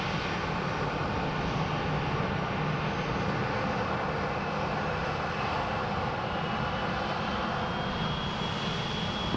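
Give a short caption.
Airbus A321 jet engines running at taxi power as the airliner rolls past, a steady loud jet rumble and whine.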